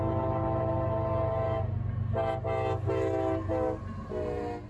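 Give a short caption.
Diesel locomotive's multi-chime air horn sounding.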